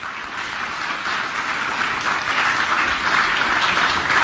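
Audience applauding, the clapping growing louder.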